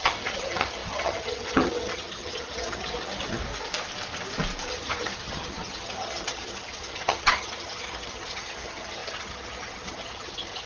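Chopped garlic, green chillies and whole spices sizzling in hot mustard oil in a stainless steel kadhai, stirred with a spatula that gives scattered clicks and scrapes against the pan, the loudest a pair of taps about seven and a half seconds in.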